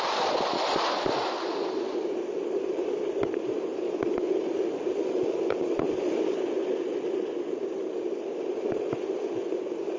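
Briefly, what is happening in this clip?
Class IV–V whitewater rushing and churning close around a kayak, picked up by a helmet camera and played back at double speed, with many sharp clicks and crackles throughout.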